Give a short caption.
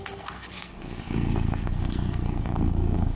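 A book page being turned with a few light clicks.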